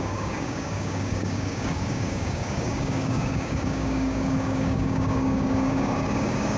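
Engine running with a steady low hum and rumble that grows louder from about halfway through, with a few faint clicks.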